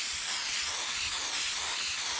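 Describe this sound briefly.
Compressed-air paint spray gun hissing as it sprays.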